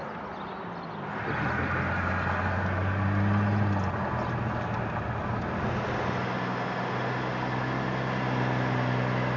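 A car driving along a highway: a steady engine hum and road noise, getting louder about a second in and then holding steady.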